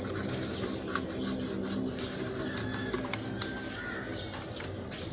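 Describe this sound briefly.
Dishes being washed by hand in metal basins: water poured and splashed from a plastic jug.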